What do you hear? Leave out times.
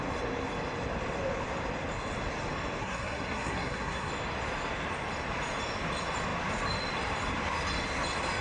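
Peppercorn A1 Pacific steam locomotive 60163 Tornado and its coaches arriving slowly at a station: a steady rumble of wheels on rail that grows gradually louder as the train draws closer.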